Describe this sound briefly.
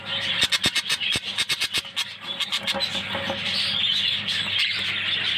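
Budgerigars chattering and warbling without a break, a dense high twittering over a steady low hum.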